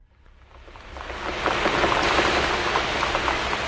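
Rain falling steadily with scattered drops pattering, fading in from silence over the first second and a half.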